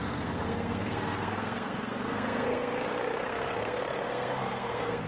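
A motor vehicle's engine running steadily, its pitch rising slowly over the first few seconds and then holding.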